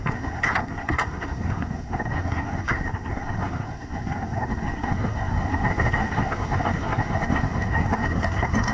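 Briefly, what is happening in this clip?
Bobsleigh runners sliding down an ice track, heard from on board: a rushing, rumbling hiss that grows steadily louder as the sled gathers speed.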